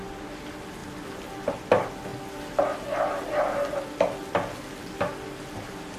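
Wooden spatula stirring shrimp and chopped onion in a hot non-stick frying pan: sizzling, with several sharp knocks and scrapes of the spatula against the pan, starting about one and a half seconds in and dying away near the end.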